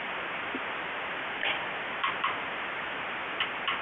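A few faint, sharp clicks and taps from handling a makeup brush and makeup, coming in two pairs or threes over the second half, against low room hiss.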